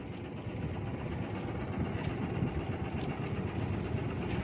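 Engine of a motorized bangka (outrigger fishing boat) running steadily.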